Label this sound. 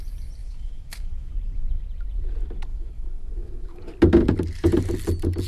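wind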